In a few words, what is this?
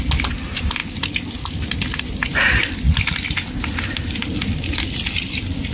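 water spray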